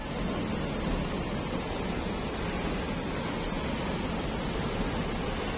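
Aharabal waterfall: a large volume of white water falling into a rocky gorge, giving a steady, loud rush of water.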